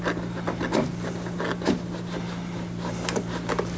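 A few faint clicks and taps from handling an engine's oil filter housing cap as it is eased slowly up out of its housing, over a steady low hum.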